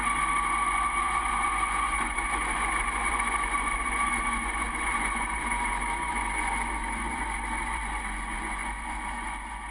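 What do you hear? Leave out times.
Honda CB1300SB's inline-four engine running steadily at low road speed in traffic, heard from a camera mounted on the motorcycle, with a slow drift in engine pitch.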